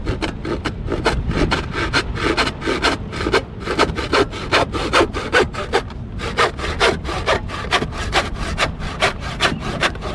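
Hand saw cutting through a black plastic pipe: rhythmic back-and-forth strokes, about three a second, with brief pauses about three and a half and five and a half seconds in.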